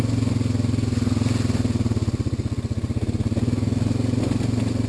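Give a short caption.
Honda Rancher 420 ATV's single-cylinder four-stroke engine running steadily while the quad rolls along a dirt trail.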